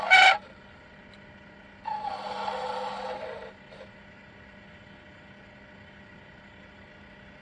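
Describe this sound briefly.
A few light metal clicks from the lathe's toolpost being set with a hex key.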